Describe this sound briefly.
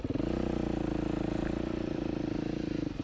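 Husqvarna 450's four-stroke single-cylinder engine running as the motorcycle is ridden. It holds a steady pitch.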